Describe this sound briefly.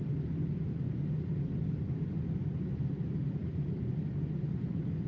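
Steady cabin noise inside a Boeing 787-8 airliner in flight: engine and airflow noise heard through the cabin wall as a low, even drone.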